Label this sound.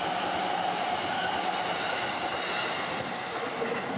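train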